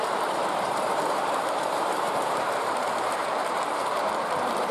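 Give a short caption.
G scale model train, a New York Central steam locomotive hauling Pullman passenger cars, rolling past on the layout track: a steady rumble of metal wheels on the rails.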